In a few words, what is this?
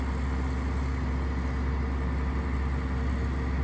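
crane engine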